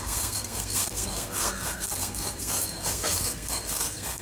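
Peeled plantain being grated on a stainless steel box grater: a faint, repeated rasping scrape, about two or three strokes a second.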